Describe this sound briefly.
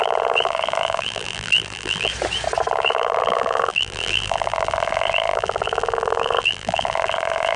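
Male guttural toads (African common toads) giving their pulsed, snoring breeding calls.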